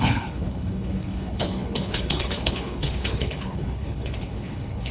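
A run of sharp metallic clicks, about eight in under two seconds starting one and a half seconds in, as locking pliers clamped on a broken stud are worked back and forth in the cylinder head.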